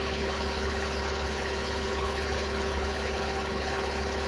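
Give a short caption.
A boat's engine running at a steady speed while the boat is under way, a constant drone that does not change.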